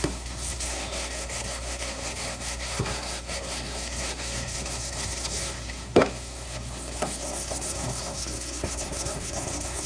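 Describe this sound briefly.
Red Scotch-Brite abrasive pad rubbed by hand over a wooden chair frame's cured urethane finish in rapid back-and-forth strokes, scuffing the surface dull before the final coat.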